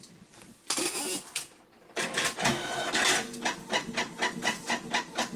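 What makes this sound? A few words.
machine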